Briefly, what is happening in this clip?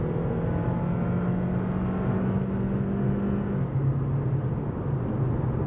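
Car engine heard from inside the cabin, idling steadily.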